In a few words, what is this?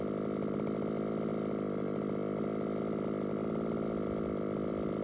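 RC car engine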